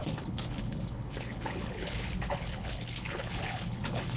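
Water splashing and dripping in a plastic basin as a soaked puppy is lifted out and lowered during a bath, with water streaming off its coat and slopping over the rim in irregular splashes and drips.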